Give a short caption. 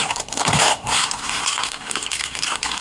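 Clear plastic blister tray crinkling and clicking as small gel polish bottles are handled and pulled out of it, in irregular short rustles and taps.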